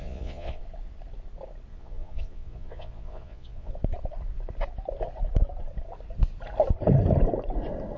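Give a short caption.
Underwater sound picked up by a GoPro Hero camera in its waterproof housing as it moves through river weeds: muffled water noise with irregular knocks and swells.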